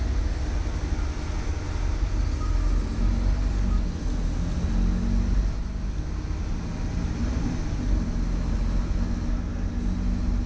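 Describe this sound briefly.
Scania K280UB city bus engine idling steadily while the bus stands at a stop.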